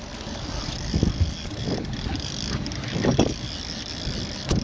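Small boat's motor running under steady wind rumble on the microphone, with a few knocks and bumps of the camera being handled.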